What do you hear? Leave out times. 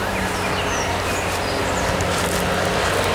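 Road traffic: a steady low engine hum and rumble that grows gradually louder.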